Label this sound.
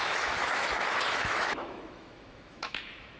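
snooker balls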